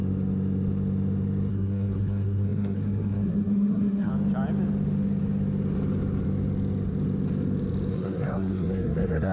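Triumph Rocket III's 2.3-litre three-cylinder engine running steadily at cruising speed, heard from the rider's seat of the sidecar outfit.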